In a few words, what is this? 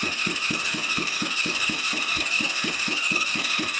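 starter motor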